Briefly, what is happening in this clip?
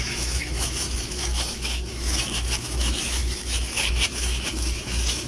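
A hand in a thin plastic glove mixing and kneading pork belly pieces in marinade on a plate: irregular crinkling of the glove with soft wet squishing.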